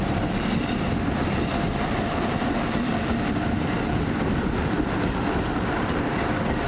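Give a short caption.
Japanese level-crossing alarm ringing in a steady, rapid pulse while a JR Wide View Nanki diesel limited express (KiHa 85 series railcars) runs past, its engines rumbling and wheels clacking over the rail joints.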